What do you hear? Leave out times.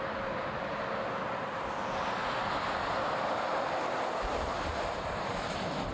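Heavy lorries passing on the road, a continuous rush of tyre and engine noise that swells and fades as each goes by.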